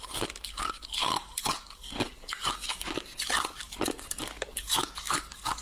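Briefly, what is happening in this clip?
Ice being bitten and chewed close to the microphone.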